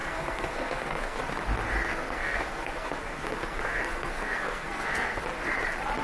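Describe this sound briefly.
Steady rain pattering on leaves and ground, a dense hiss full of small drop ticks. Short high calls from some small animal repeat irregularly behind it.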